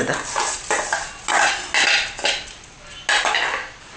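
A metal spoon knocking and scraping against a stainless-steel bowl as roasted seeds are tipped into a steel mixer-grinder jar: a series of sharp metallic clinks with a short ring, the loudest about one and a half and three and a quarter seconds in.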